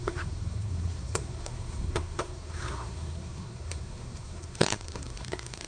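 Plastic rice spoon stirring a wet nugget mixture of rice and minced lobster in a plastic bowl, with scattered light clicks of the spoon against the bowl and one louder click about four and a half seconds in, over a steady low hum.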